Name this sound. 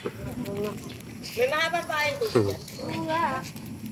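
handling noise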